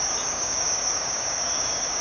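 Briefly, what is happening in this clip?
Steady high-pitched insect chorus, a continuous unbroken drone, over an even hiss, with a few short faint chirps scattered through.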